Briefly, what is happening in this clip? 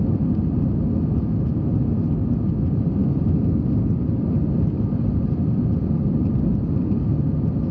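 Steady jet airliner cabin noise during the climb after takeoff: the low, even rush of engines and airflow with a faint steady hum.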